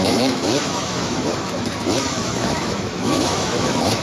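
Motoball motorcycles idling, their engines blipped several times in short revs that rise and fall.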